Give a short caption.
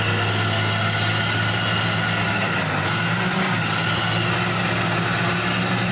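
Crawler bulldozer's diesel engine running steadily under load as it pushes mud through a shallow river.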